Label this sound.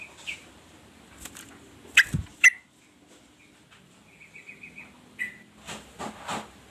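bulbul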